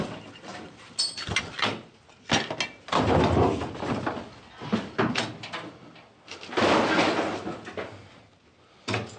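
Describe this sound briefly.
Irregular knocks, thumps and clanks of hard objects being handled, spaced unevenly, with a few short high rings after some of the strikes.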